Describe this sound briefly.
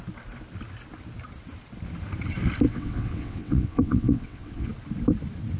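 Water sloshing and slapping against the hull of a kayak under way on a light chop.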